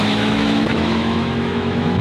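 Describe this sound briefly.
Drag-race street car engines idling and revving, pitch rising and falling again and again, heard in several cuts from one car to another.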